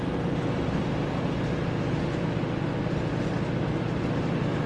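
A Scania DSC9 diesel engine of a Scania L94UB bus running steadily, heard from inside the passenger cabin.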